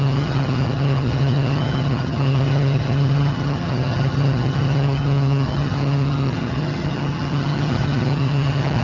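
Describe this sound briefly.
Align M480 multirotor's electric motors and propellers buzzing steadily in flight, heard from the onboard camera.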